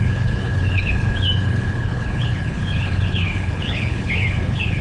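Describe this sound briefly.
Birds chirping and singing outdoors: a continuous run of short chirps over a steady low rumble, with a faint steady high tone throughout.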